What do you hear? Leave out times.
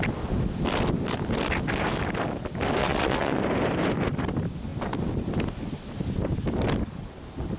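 Wind buffeting the microphone in a steady low rumble, with many brief rustles over it.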